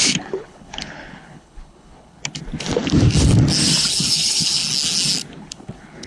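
Fly reel's click drag ratcheting for about a second and a half, a little past the middle, while a trout is on the line. Before it come a few knocks and rustles of handling the rod.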